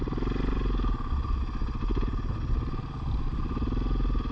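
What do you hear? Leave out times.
Dirt bike engine running at low speed on rough ground.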